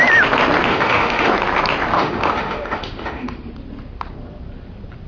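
Audience applause dying away over about four seconds, with a brief high-pitched squeal near the start. A few faint claps and knocks follow.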